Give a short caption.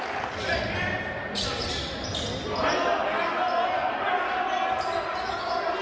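Live game sound of a basketball game in a gym: players' and crowd voices calling out over one another, and a basketball bouncing on the hardwood court in repeated knocks, all echoing in the large hall.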